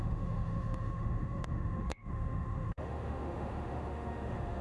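Steady low rumble of a container ship under way, heard on its open stern deck, with a faint steady hum over it. The sound drops out briefly about two seconds in and changes abruptly just before three seconds.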